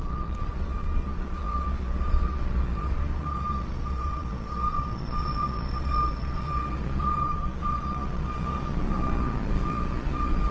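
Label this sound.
backup alarm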